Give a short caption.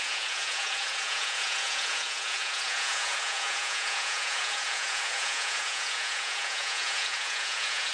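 Hot oil sizzling in a pot of fried onions, tomatoes and garlic-ginger paste as goat meat and marrow bones go in to brown.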